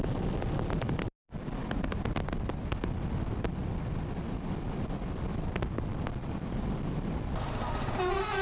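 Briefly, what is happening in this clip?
On-the-road riding noise from a KTM Duke 390 motorcycle: its single-cylinder engine runs at steady cruising speed under a low rush of wind and road noise, with vehicle horns tooting in traffic.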